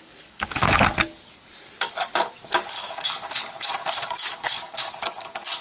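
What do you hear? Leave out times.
Ratchet wrench clicking in short runs as bolts are worked on a motorcycle near its drive chain.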